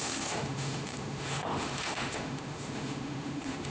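Pages of a printed paper catalog being turned one after another: several short, soft paper rustles and flicks.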